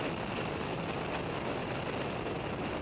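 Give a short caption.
Suzuki GSX-R 1000 K4's inline-four engine and wind rush heard onboard.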